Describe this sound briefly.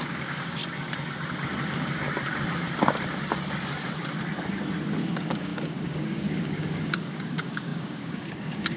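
Vehicle engine running at low speed with tyre and road noise, heard from inside the cab, a steady low hum that rises and falls slightly. Scattered sharp clicks and ticks come through it.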